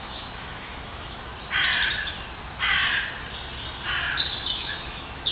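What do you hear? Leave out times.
Wild calls in woodland.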